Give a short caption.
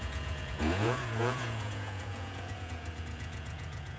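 1966 Ski-Doo Alpine snowmobile's 300 twin two-stroke engine idling steadily.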